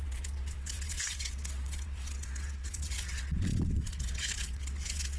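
Crinkling and rustling as a trading-card booster pack's wrapper and cards are handled, with a single dull thump about three and a half seconds in.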